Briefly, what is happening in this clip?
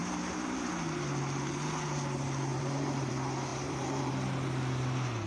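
Jeep Cherokee XJ engine idling.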